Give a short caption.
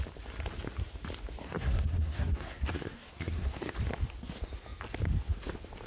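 A hiker walking a trail of wet dead leaves, boots crunching and scuffing with each step, with uneven low thumps and rumbles on the microphone.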